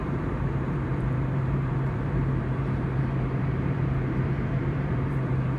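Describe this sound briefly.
Steady cabin noise inside a cruising airliner: a constant low hum under an even rush of engine and airflow noise.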